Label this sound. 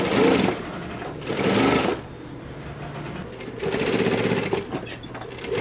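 sewing machine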